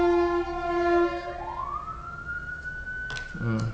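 Emergency vehicle siren wailing: a slow tone that sinks, swings back up about two seconds in and holds. A brief 'mm' from a man's voice comes near the end.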